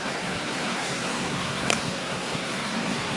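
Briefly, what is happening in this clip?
Woodland stream running.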